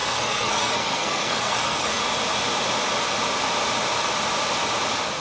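Swiftech MCX478 CPU cooler fan running at full speed, a very loud, steady rush of air; it starts to fade near the end as the fan winds down.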